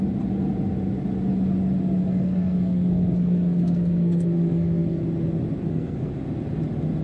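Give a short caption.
Cabin noise inside a Boeing 737-800 in flight: the steady drone of its CFM56 jet engines with a low hum over a rushing air noise.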